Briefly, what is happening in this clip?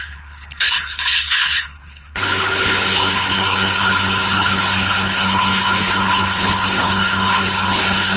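A few clinks and knocks.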